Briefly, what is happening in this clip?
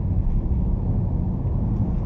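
Inside the cabin of a 2020 Fiat Toro Volcano, its 2.0 four-cylinder turbodiesel and tyres make a steady low rumble while the pickup gathers speed.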